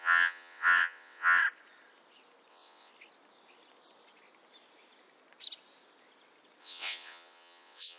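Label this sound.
bird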